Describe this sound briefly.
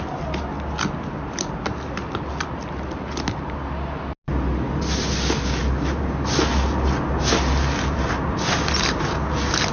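Slime being kneaded, squeezed and pressed by hand in a plastic tub, with many small, sharp, irregular pops and crackles from trapped air.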